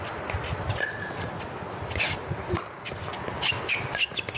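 Several sharp pops of paddles hitting a hollow plastic pickleball during a rally, spaced a second or so apart.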